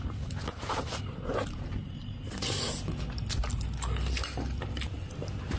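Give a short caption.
Handling noise from a handheld phone camera being carried and moved about: rustling and scraping with scattered clicks and knocks over a low rumble.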